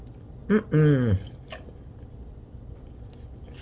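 A woman's short wordless voice sound, falling in pitch, about half a second in; otherwise low room noise with a few faint ticks.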